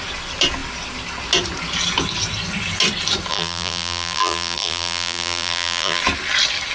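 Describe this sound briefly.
Metal spoon scraping and clinking against a stainless steel saucepan as chunks of potato and carrot are turned over and basted in hot oil.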